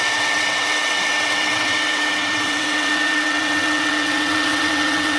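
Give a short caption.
CNC wood router carving a relief into an MDF board, its high-speed spindle running steadily: a constant whine with two steady tones over the hiss of the bit cutting.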